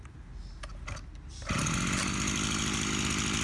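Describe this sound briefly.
Small two-stroke engine of a used Japanese brush cutter idling.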